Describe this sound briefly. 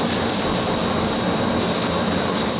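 A rag soaked in sewing machine oil rubbing over the painted cast-iron arm of an antique Singer treadle sewing machine, in quick steady scrubbing strokes that lift off old caked oil and dust.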